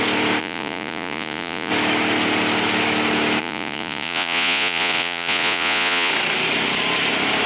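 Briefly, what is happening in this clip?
Large mobile wood chipper running with a steady hum.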